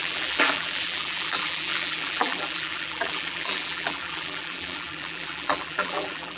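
Snake gourd slices frying with a steady sizzle in a metal kadhai while a slotted metal spoon stirs them, knocking and scraping against the pan about six times.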